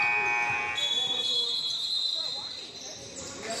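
Basketball game on a hardwood gym floor: a ball dribbling in low repeated thuds, with a high squeal for about the first second, then a steady high tone lasting almost three seconds.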